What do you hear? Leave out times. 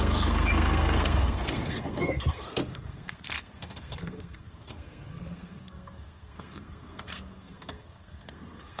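Vehicle engine running steadily as the vehicle moves forward a short way.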